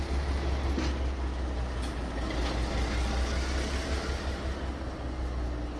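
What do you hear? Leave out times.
A 1956 ALCO S6 switcher locomotive's diesel engine running with a steady deep drone as it hauls a freight train past.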